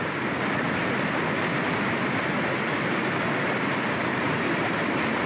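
Water rushing steadily along a shallow concrete channel, a continuous even wash.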